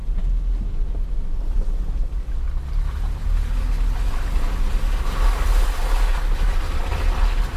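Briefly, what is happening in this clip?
Off-road vehicle driving along a dirt trail, picked up by a camera on its hood: a steady low rumble from the engine and running gear.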